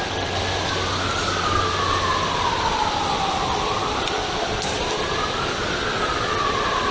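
Siren wailing, its pitch slowly rising and falling in overlapping sweeps of a few seconds each.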